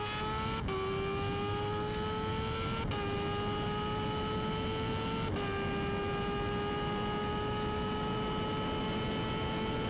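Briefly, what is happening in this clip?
Kawasaki Ninja H2's supercharged 998cc inline-four pulling hard under full acceleration, heard from on board.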